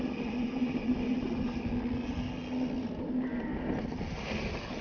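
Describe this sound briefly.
Electric mountain bike ridden along a dirt trail.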